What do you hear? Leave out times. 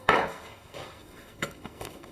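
Metal spoon clinking and scraping on a ceramic plate while gathering the last cheesecake crumbs.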